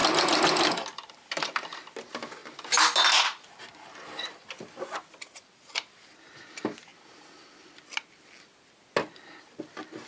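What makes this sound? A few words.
sewing machine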